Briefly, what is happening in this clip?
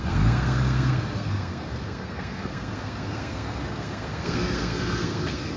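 City street traffic.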